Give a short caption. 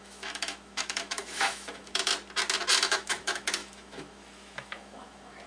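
A serial DIN cable plug being worked into its socket on the back of a Commodore 1541 floppy drive.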